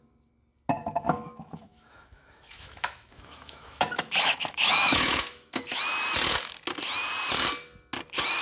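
Cordless impact wrench running the lug nuts onto a wheel stud: after a few metal clicks as the wheel and nuts go on, about five short bursts follow, each whining up in pitch and then hammering.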